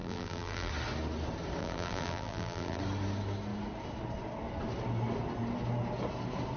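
Ueda Kotsu Moha 5253 'Marumado' electric railcar pulling away from a station, heard from inside the car. A low motor and gear hum steps up in pitch as it gathers speed, over steady running noise.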